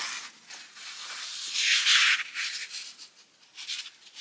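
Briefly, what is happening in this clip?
Paper and thread handling noise from hand-sewing a soft-cover journal's spine with a chain stitch: the paper cover rustles and flexes as the thread is drawn through.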